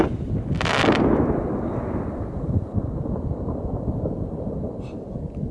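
Aerial fireworks bursting: two sharp bangs about a second apart, the second one echoing and rumbling away over the next few seconds.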